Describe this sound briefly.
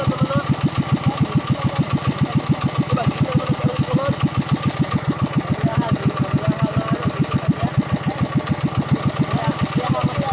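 Honda single-cylinder four-stroke stationary engine running at a steady speed, its even beat of firing pulses unchanging throughout.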